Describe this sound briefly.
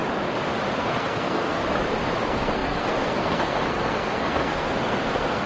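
Fast river water rushing over rocks in rapids.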